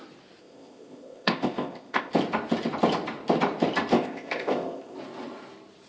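A person crawling under a wooden door through the gap at its foot: a run of irregular scrapes, shuffles and knocks of body and hands against the floor and door, starting about one and a half seconds in and dying away near the end.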